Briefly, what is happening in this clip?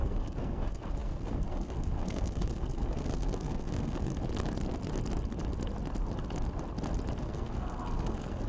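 Wind rushing over a handlebar-mounted camera's microphone on a road bicycle in motion, with tyre and road noise and frequent small clicks throughout.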